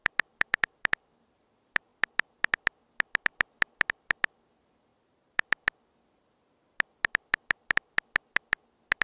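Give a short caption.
Key-press clicks of a phone's on-screen keyboard during typing. The clicks are short and sharp and all sound alike.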